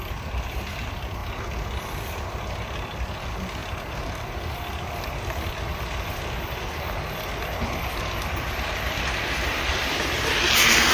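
Steady low rumble of wind on the microphone and rolling tyres during a bicycle ride, building near the end into a hissing swell as an electric scooter draws alongside and overtakes.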